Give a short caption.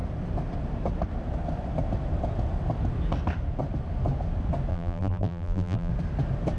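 Heavy steady rumble with scattered sharp clacks from moving along a city sidewalk with the camera, street traffic behind it.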